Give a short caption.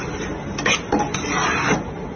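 A spoon stirring rice and beetroot in a pressure cooker, scraping the bottom of the pot with irregular clinks and knocks against its sides.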